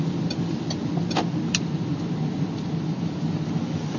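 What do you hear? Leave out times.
Vehicle engine running slowly with a steady low hum.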